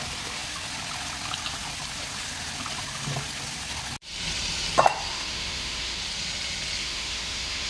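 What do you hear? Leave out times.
Hot dogs frying in oil in a pan on a gas stove, sizzling steadily.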